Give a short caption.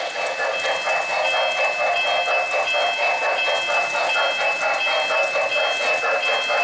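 Lionel O-gauge N&W J-class steam locomotive and loaded coal hoppers running on three-rail track: a steady, fast, even clatter.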